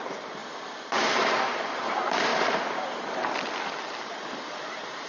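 Aerial firework shells bursting: a loud bang about a second in, a second bang just over a second later, and a faint pop near the middle, each trailing off in a fading echo.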